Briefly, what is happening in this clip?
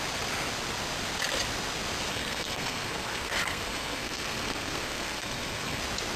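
Hands winding vinyl electrical tape around a wooden shaft: scattered short clicks and small crackles from the tape and handling, a dozen or so spread irregularly, over a steady hiss.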